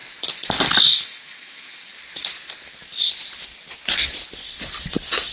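Footsteps crunching on a forest track, a scatter of clicks and crackles that thickens near the end, with short high bird chirps.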